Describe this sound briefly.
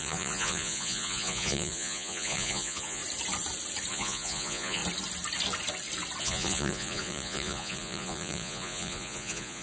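Kitchen tap running into a stainless steel sink, the stream splashing steadily over the fish and hands in the basin.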